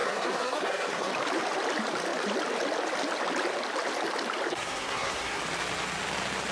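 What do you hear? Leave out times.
Steady rushing and splashing of water, with no break.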